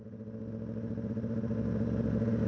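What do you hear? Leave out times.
Sport motorcycle engine running steadily at freeway speed under a rush of wind noise.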